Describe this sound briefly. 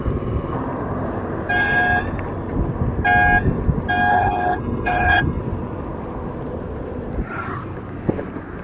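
Wind and traffic noise while riding a bicycle along a highway.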